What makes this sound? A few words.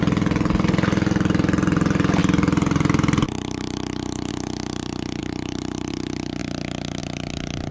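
engine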